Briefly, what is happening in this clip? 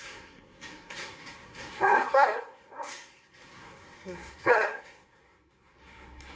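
Alaskan malamute barking.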